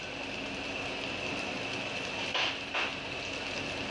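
Omelette frying in oil in a wok on a gas burner, a steady sizzle, with two quick knocks of the wok against the burner about two and a half seconds in as the pan is shaken to keep the egg from burning.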